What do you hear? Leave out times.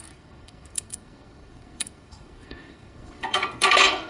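Bolts being fitted into a Cub Cadet garden tractor's transaxle: scattered small metal clinks and knocks.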